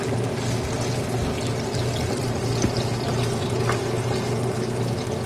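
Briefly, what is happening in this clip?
Diced onions and garlic sizzling steadily in oil in a nonstick frying pan, stirred with a wooden spatula.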